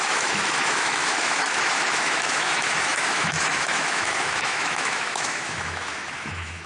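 Audience applauding, a steady clapping that dies away near the end, with a few sharper single claps standing out in the middle.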